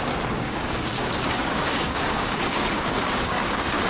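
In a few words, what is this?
rain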